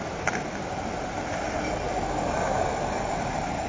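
Steady vehicle running noise, swelling slightly midway, with one short click about half a second in.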